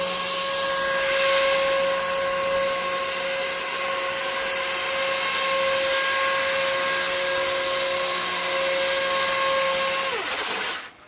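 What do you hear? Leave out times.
Electric motor and ducted plastic propeller of a small RC hovercraft whining steadily at a constant pitch, with a rush of air.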